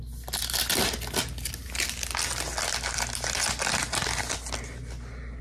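Foil wrapper of a Pokémon trading-card booster pack being torn open and crinkled by hand: a dense run of crackling from about half a second in, loudest near the start and dying away near the end.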